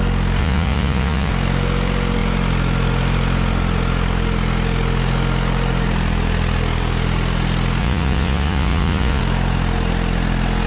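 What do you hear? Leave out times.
New Holland 3630 tractor's three-cylinder diesel engine running steadily at low speed as the tractor pulls two harrows over loose soil.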